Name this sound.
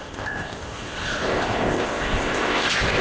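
waves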